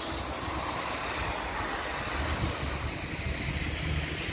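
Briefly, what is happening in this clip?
Wind buffeting the microphone outdoors.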